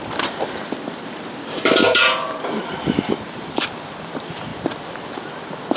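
Metal milk can clanking once about one and a half seconds in, a short ringing clang, with a few faint knocks and scuffs around it.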